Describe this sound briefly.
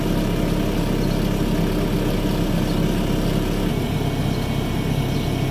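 Diesel engine of a Caterpillar 305D CR mini excavator running steadily at idle, heard from inside the cab, with a steady hum.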